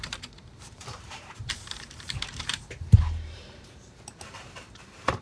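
Typing on a computer keyboard, a quick run of keystrokes, then a single heavier thump about three seconds in and a few more scattered clicks near the end.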